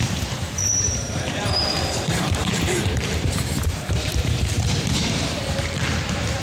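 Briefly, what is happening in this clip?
Many people running on a sports hall floor: a steady clatter of thudding footsteps and bouncing balls, with shouts and chatter and a couple of short shoe squeaks, all echoing in the large hall.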